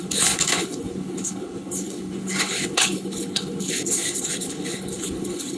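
Foil booster pack wrapper crinkling briefly as it is opened, then quiet handling of the trading cards being slid out, with a couple of light clicks about two and a half seconds in.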